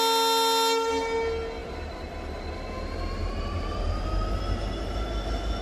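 WDP4D diesel locomotive's horn sounding a very loud, steady blast that cuts off about a second in. The locomotive's EMD two-stroke diesel engine then throttles up to pull away, with a whine rising in pitch and a deep pulsing throb.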